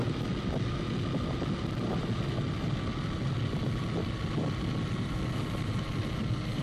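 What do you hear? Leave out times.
Onboard sound of a Kyosho Mini Inferno 1:16 electric buggy on asphalt. A steady rush of tyre and wind noise runs under the whine of its Novak Mongoose brushless motor and gears, with small ticks from the road surface.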